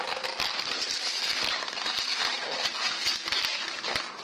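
A white latex twisting balloon being twisted into small bubbles and pinch twists, the rubber rubbing against itself and the hands in a dense rustle with many small sharp clicks.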